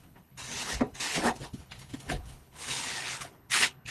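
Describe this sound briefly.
Wooden screed board being sawed back and forth across the forms to strike off wet concrete.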